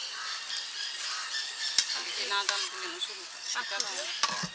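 Curry simmering and sizzling in an aluminium pot while a metal spatula stirs it, with one sharp clink of the spatula against the pot about two seconds in. Indistinct voices in the background.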